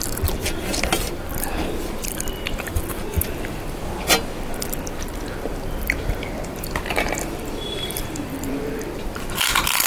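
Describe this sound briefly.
Close-up chewing and wet mouth sounds, with fingers working rice on a metal plate and scattered small clicks.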